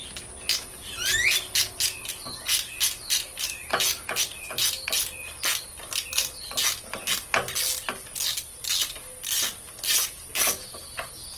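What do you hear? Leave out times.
Hand ratchet wrench clicking as it turns a bolt on a generator's alternator end cover.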